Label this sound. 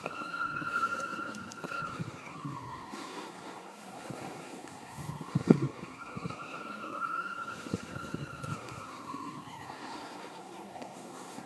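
siren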